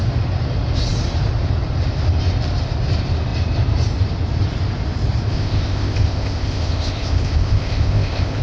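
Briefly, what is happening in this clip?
Double-stack container train's cars rolling past close by, a steady low rumble of steel wheels on rail.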